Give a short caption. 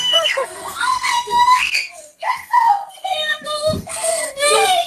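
A young child screaming and crying in high, wavering cries.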